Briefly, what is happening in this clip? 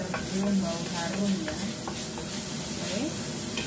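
Minced meat and spring onion sizzling in a hot stainless steel wok while a wooden spatula stirs and scrapes them, with frequent short scrapes and knocks of the spatula against the pan.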